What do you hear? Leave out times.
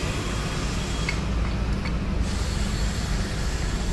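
A motor vehicle engine running steadily with a low rumble.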